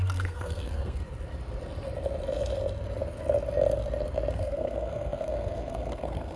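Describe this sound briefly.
Hot water running from a samovar's tap into a glass French press. It is a faint, steady pour whose pitch rises slowly as the press fills.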